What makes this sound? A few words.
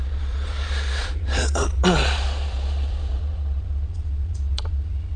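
sigh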